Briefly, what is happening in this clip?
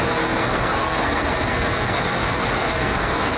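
Concrete batching plant machinery and truck mixer running: a loud, continuous mechanical drone with several steady hums and whines.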